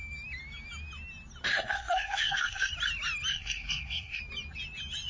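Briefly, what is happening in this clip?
A bird chirping in quick, high repeated notes.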